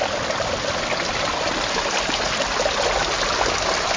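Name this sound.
stream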